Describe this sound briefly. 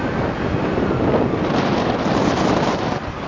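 Wind buffeting the microphone of a camera moving along a road with a group of cyclists: a steady rushing noise.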